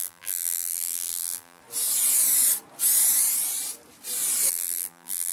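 Aerosol spray-paint can spraying a car body panel in repeated bursts of about a second each, with short pauses between passes.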